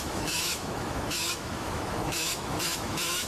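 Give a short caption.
Motor vehicle engine and road noise at road speed, steady throughout. Around ten short bursts of high hiss break in at irregular intervals.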